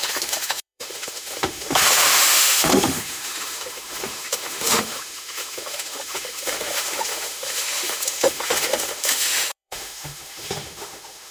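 Water sloshing and trickling in a container, with small knocks of handling and a louder rush of water about one and a half seconds in.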